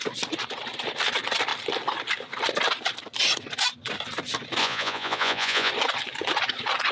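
A latex 260 modelling balloon is twisted and folded by hand, giving a busy run of small rubbery squeaks and rubbing, with a brief break about four seconds in.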